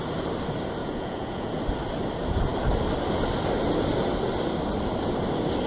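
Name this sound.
ocean waves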